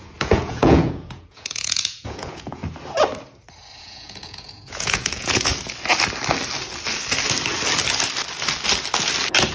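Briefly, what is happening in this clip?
Plastic packaging and inflated air-column wrap crinkling and rustling as they are handled and pulled off by hand.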